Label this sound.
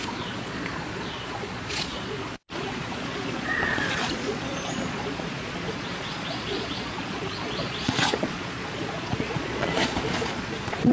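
ambience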